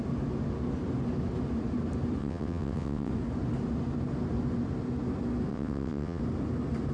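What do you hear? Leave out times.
Electric commuter train running along the line: a steady hum of motors and rolling wheels.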